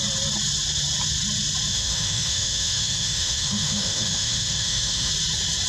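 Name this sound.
insects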